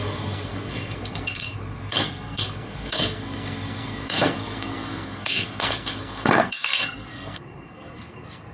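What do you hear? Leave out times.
Metal tools and water-pump parts knocking and clinking.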